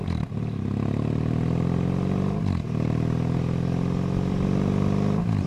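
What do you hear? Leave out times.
BMW F800GS in-line twin through a Leo Vince slip-on exhaust, the revs climbing and dropping through several gear changes.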